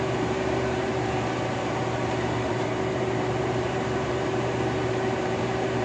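Robinair AC recovery, vacuum and recharge machine running with a steady, even hum that holds a constant pitch.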